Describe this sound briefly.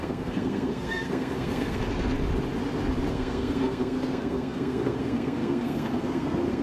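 Railway train running on the track.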